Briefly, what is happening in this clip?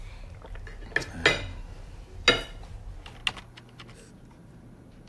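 Cutlery clinking and scraping on dinner plates, with about six sharp ringing clinks.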